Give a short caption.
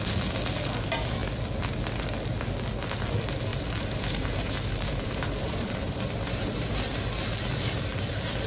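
Food sizzling steadily on a teppanyaki iron griddle.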